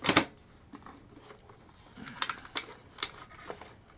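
Sharp plastic clicks and taps from handling the opened plastic housing of a medical scale and its parts: a loud pair near the start, then three more spaced out in the second half.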